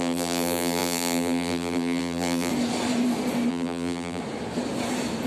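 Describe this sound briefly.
Passenger train coaches rolling slowly past as the train pulls out of the station. The wheels run over the rails with a steady low hum and repeated sharp clacks at irregular intervals.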